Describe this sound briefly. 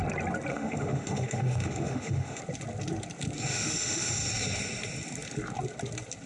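Scuba diver breathing through a regulator underwater: a short hissing inhale.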